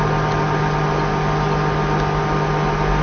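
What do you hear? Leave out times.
Steady electrical mains hum with a layer of hiss, unchanging throughout.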